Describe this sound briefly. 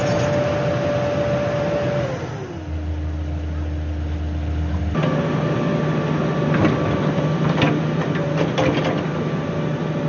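Komatsu hydraulic excavator running with a steady engine and hydraulic whine.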